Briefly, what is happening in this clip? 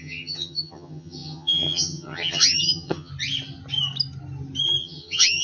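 Female domestic canary calling in short separate chirps, several sweeping quickly upward in pitch, with a few brief steady whistled notes, over a faint low hum.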